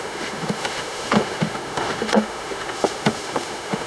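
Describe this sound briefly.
Honeybees buzzing around an open hive, with repeated short wooden knocks and clacks as frames are lifted and set into the wooden hive box.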